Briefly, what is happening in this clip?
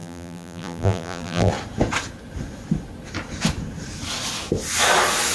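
Fabric handling with a few knocks as a jacket hem and a damp cloth are arranged on an ironing board.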